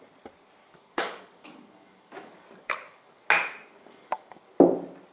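Handling sounds of a small paper carton model on a worktable: a string of irregular taps, knocks and brushing rustles as it is picked up, squeezed between the fingers and set back down on a book, the loudest knock about three and a half seconds in and another near the end.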